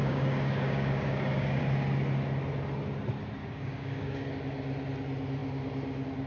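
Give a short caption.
Steady engine noise from running vehicles, with rubbing from a hand on the microphone.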